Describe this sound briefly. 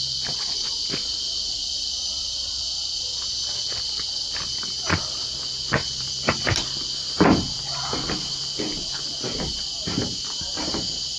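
Steady high-pitched chorus of tropical forest insects, with irregular sharp clicks and snaps over it.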